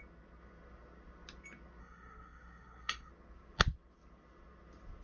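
Small clicks and knocks of an oscilloscope probe and its tip being handled on a workbench: a few light clicks, some with a brief ringing tone, and one louder knock about halfway through, over a faint steady low hum.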